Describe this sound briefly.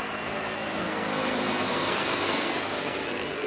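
Airbus A330's Rolls-Royce Trent 700 turbofans spooling up for takeoff as the jet rolls down the runway.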